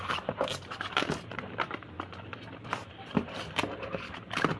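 Small cardboard product cartons and tubes being rummaged and shifted inside a cardboard box: irregular light taps, clicks and rustling.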